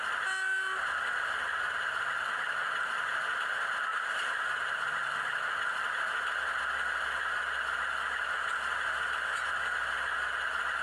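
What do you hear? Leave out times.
Howes DCC sound decoder in a Bachmann class 47 model locomotive, playing a diesel engine idling steadily through the model's small speakers.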